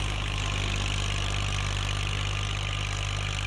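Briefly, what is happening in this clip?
Farm tractor's diesel engine running steadily under load as it pulls a rotary tiller through the soil.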